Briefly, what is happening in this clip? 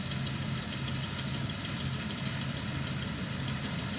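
Fortschritt E 514 combine harvester running while it threshes grain: a steady diesel engine and machinery hum with several held tones.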